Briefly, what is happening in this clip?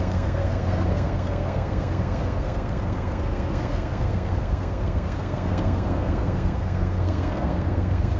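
Steady low drone of a ship's engines, with wind and water noise over it.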